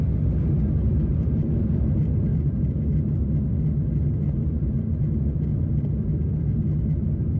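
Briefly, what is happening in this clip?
Jet airliner's takeoff roll heard from inside the cabin.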